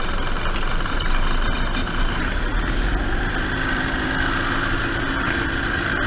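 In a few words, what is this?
outboard motor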